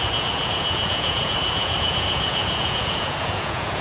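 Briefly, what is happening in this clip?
A songbird singing in a forest: a short high note.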